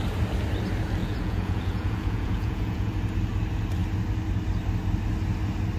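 Steady engine and road noise of a car driving, heard from inside the cabin as a low rumble with an even hiss.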